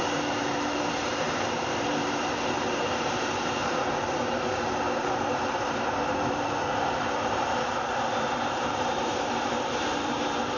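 Twin Rolls-Royce Trent XWB turbofans of an Airbus A350-900 on final approach to landing: a loud, steady jet noise with a faint constant hum in it. It cuts off suddenly near the end.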